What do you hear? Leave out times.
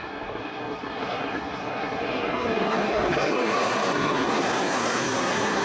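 Twin rear-engined regional jet on landing approach flying low overhead.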